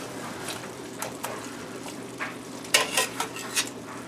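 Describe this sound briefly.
Metal spatula scraping and clinking against a stainless steel frying pan in irregular strokes as hamburger patties are turned over, with the patties frying underneath.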